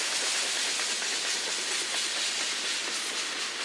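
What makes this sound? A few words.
freight train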